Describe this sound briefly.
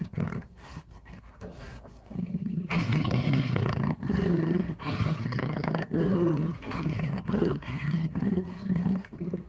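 Jaguar roaring in three long bouts of rapid, rough pulses, with short pauses between them.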